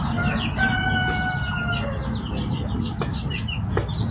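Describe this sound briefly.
A huddle of ducklings and goslings peeping continuously in short, high chirps.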